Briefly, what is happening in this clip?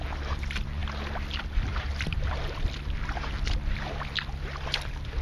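Sea kayak paddling: the paddle blades dip and splash in calm seawater, and water drips and trickles off them between strokes.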